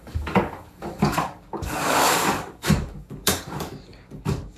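A door being opened by hand: several sharp knocks and clicks from the latch and handling, with a short rushing swell about two seconds in.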